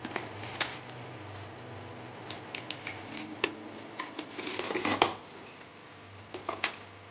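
A stack of individually wrapped alcohol prep pad sachets rustling and clicking against each other and the cardboard box as they are pulled out and flipped through with the fingers. A dense burst of rustling about four and a half seconds in is the loudest, with a couple of sharp flicks near the end.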